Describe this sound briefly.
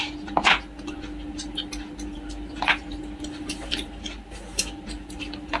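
Metal spoon scraping and tapping inside a cardboard biryani bucket as the last of the rice is scooped out: scattered scratches and small clicks.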